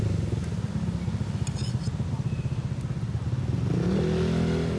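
A vehicle engine running close by with a steady low rumble of street traffic. There are a few light metal clinks about one and a half seconds in, and a rising, pitched sound near the end.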